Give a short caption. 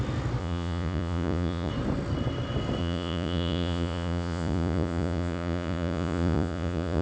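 City road traffic heard from a moving motorcycle: steady engine and road rumble.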